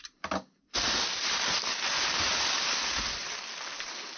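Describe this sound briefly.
Packaging being handled and opened.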